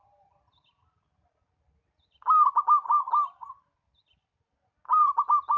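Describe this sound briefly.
Zebra dove (perkutut) cooing.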